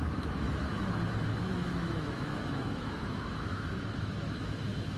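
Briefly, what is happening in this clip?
Low, uneven background rumble.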